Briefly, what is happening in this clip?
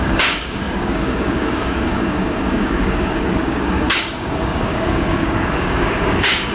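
Steady, dense machinery noise from compressed-air spray and blasting equipment and a ventilation fan.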